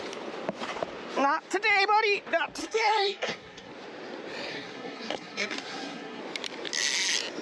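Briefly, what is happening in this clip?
A heavy conventional fishing reel being cranked while fighting a big white sturgeon, its gears and ratchet giving runs of sharp clicks.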